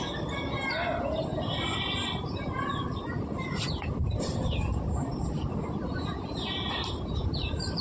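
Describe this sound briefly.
Small birds chirping and twittering in repeated short runs over a low outdoor background.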